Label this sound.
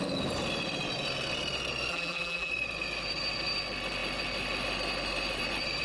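car engine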